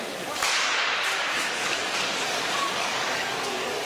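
A short-track race start: a sharp starting-gun crack about half a second in, followed by the steady scraping hiss of several skaters' blades digging into the ice.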